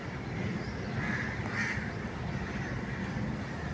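Crows cawing, two short caws close together about one and a half seconds in, over steady background noise.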